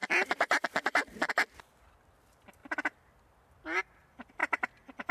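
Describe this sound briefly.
Mallard duck call blown by a hunter.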